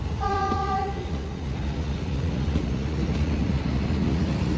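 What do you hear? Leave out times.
Passenger train hauled by a diesel-electric locomotive.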